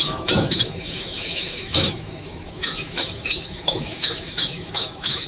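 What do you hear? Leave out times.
Metal spatula scraping and clanking against a wok as noodles and bean sprouts are stir-fried over high heat. Many quick clicks and scrapes sit over a steady hiss of sizzling.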